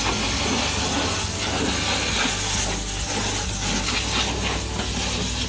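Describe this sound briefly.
High-pressure water jet from a hand-held car-wash nozzle spraying the underside and wheel arch of a car, a dense hiss with irregular spattering, over a steady low hum.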